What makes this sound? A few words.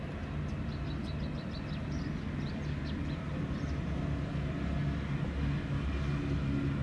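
vehicle engine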